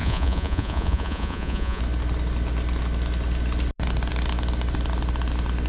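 A loud, steady low rumble with a constant hum, like a running engine, broken by a brief gap about three and a half seconds in.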